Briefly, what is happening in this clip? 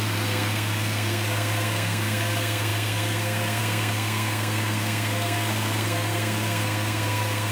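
International 1256 tractor's turbocharged six-cylinder diesel running steadily under load from inside the cab, with the New Holland 790 forage harvester it pulls running as it chops corn. A loud, even drone with no change in pitch.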